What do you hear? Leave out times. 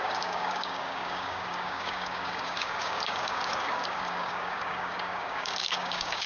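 Water from a garden hose running steadily into a Ford Model A radiator as it is filled for a flow test.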